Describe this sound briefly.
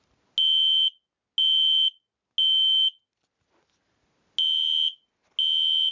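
System Sensor SpectrAlert H12/24 first-generation fire alarm horn sounding in a temporal-three pattern.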